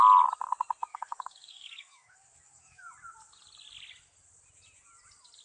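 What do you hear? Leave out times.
Zebra dove cooing.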